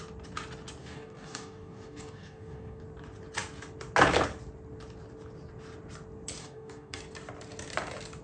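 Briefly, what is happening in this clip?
Handling noises of a foldable phone and its packaging being unboxed: scattered light taps, clicks and rustles.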